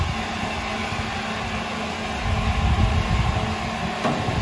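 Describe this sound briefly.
Steady machine noise.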